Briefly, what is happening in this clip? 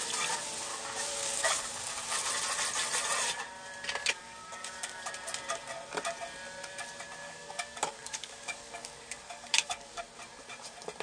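A kitchen tap runs into a stainless-steel sink over a steady hum while a pan is rinsed, with sharp clinks and knocks of cookware.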